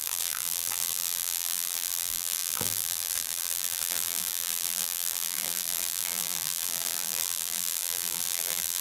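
A minced-meat patty sizzling steadily as it fries in a pan, with a few faint scrapes of a knife spreading butter on a toasted muffin half.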